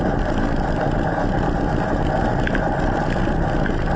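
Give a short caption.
Steady loud drone of an e-mountain bike rolling on asphalt, heard from a camera mounted low on the bike: tyre and wind noise with a steady hum running through it.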